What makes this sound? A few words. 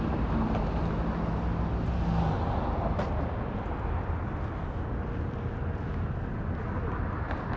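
car hatch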